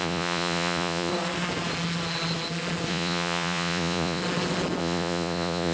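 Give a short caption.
Quadcopter's electric motors and propellers running steadily as it hovers, picked up by the camera it carries: a steady hum that shifts slightly in pitch now and then.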